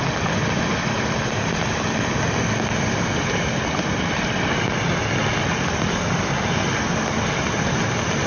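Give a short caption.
Steady rain ambience: an even hiss with a constant high-pitched band on top and a few faint ticks.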